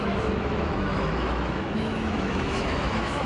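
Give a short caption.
Busy city street traffic noise: a heavy vehicle's engine running nearby with a steady low hum, under background voices.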